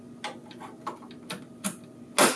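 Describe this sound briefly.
A hard disk in its metal bracket handled and fitted onto a printer controller board: a string of small clicks and taps.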